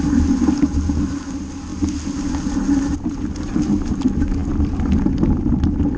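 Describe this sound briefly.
Rumble of a mountain bike rolling fast down a trail of dry fallen leaves, mixed with wind buffeting the camera's microphone.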